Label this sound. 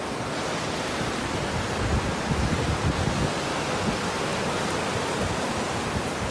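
noise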